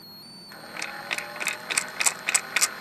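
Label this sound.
marble lift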